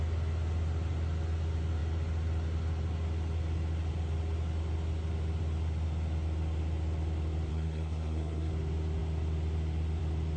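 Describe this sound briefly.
Cabin drone of a Cessna 172SP's four-cylinder Lycoming engine and propeller in cruise, a loud, steady low hum with an even tone.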